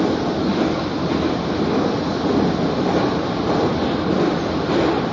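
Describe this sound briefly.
Metro train running through an underground tunnel: a steady, loud rumble and roar that keeps up without a break.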